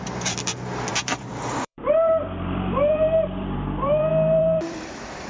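A run of sharp, irregular taps and knocks near a microphone. About one and a half seconds in, a person's voice makes three high calls into the microphone, each rising then falling in pitch and lasting under a second.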